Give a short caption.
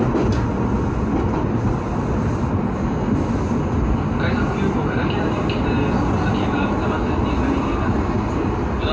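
Odakyu 1000-series electric train running, heard from inside the driver's cab: a steady rumble of wheels and motors.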